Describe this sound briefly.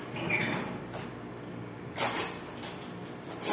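Off-screen kitchen handling sounds: a few short rattles and clatters, ending with a sharper knock, over a faint steady hum.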